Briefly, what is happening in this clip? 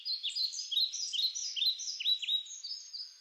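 Birdsong.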